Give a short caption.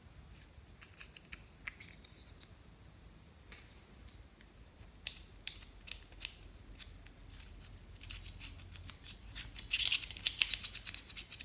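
Pressed eyeshadow being scraped and crumbled out of a plastic compact with a thin tool.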